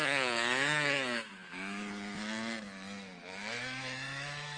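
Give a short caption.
Dirt bike engine revving hard, its pitch rising and falling over and over with the throttle.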